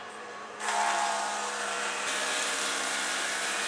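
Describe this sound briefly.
Woodworking machinery running steadily, a hum of several steady tones over a hiss.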